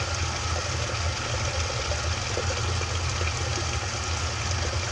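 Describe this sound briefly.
Top-loading washing machine making a steady low hum with an even hiss over it, heard from inside its drum.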